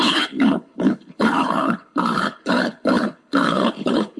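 Wild pig giving a loud series of short grunts, about two a second, with brief gaps between.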